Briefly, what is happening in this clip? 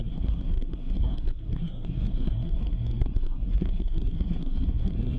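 Cabin noise inside a Boeing 737-800 taxiing after landing: a steady rumble and hiss from the CFM56 engines at taxi power.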